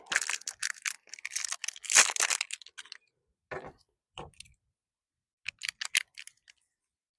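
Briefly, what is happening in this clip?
Hand-held spice grinder being twisted over raw steaks.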